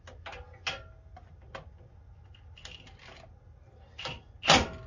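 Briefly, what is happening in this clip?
Ratcheting gear wrench clicking as it works an 18 mm brake caliper bracket bolt loose.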